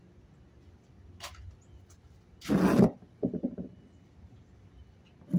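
Hands handling a metal can and a jar lid on a wooden tabletop: a light click, then a loud scrape about two and a half seconds in followed by a short rattle, and another scrape near the end.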